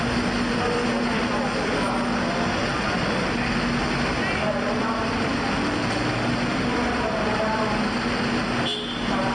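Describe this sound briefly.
Steady low hum of an idling vehicle engine under traffic noise, with a crowd of voices chattering.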